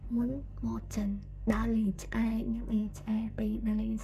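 A woman talking to the camera in a continuous stream of speech.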